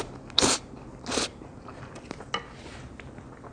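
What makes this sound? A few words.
noodle slurping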